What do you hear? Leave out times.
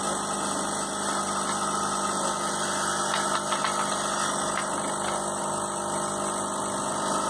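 Vibratory bowl feeder running: a steady electromagnetic hum with the rattle of a bowl full of small stamped metal parts being shaken, and occasional sharp clicks.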